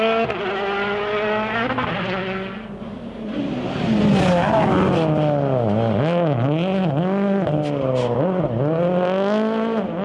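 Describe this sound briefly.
Turbocharged four-cylinder World Rally Car engines (Hyundai i20 WRC and Ford Fiesta WRC) driven flat out, the engine note rising and falling over and over through quick gear changes and lifts for corners.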